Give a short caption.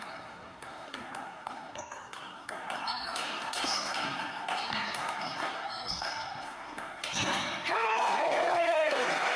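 Table tennis rallies: the ball clicking back and forth off the bats and the table in quick exchanges, with voices in the hall.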